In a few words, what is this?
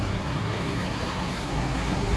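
bus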